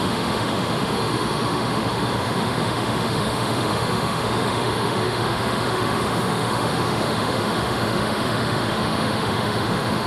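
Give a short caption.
New Holland CX720 combine harvester's diesel engine and threshing machinery running steadily while harvesting wheat, an even mechanical drone.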